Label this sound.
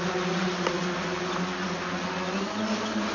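electric aircraft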